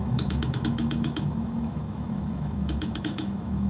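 Steel palette knife working white acrylic paint on a textured painting board, its blade ticking against the surface in two quick runs of sharp clicks, about eight a second: one run about half a second in, a shorter one near the end.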